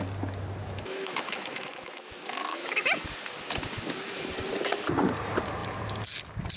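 A few short animal cries with wavering, gliding pitch, mixed with a run of quick clicks about half a second in and a couple of sharp clicks near the end.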